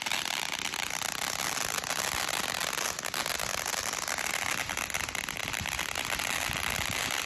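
Phantom Storm Runner ground fountain firework burning: a steady hiss from its spark spray with many sharp crackles over it, thickest in the second half.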